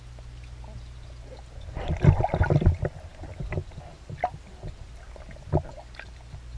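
Muffled sloshing and splashing of pool water heard with the microphone underwater, over a steady low hum. The splashing is loudest about one and a half to three seconds in and is followed by a few scattered knocks.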